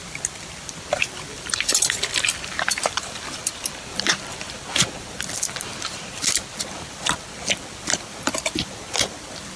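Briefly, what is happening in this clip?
Thick, glossy slime being kneaded and pressed by hand in a plastic tray, giving irregular sticky clicks, pops and squelches.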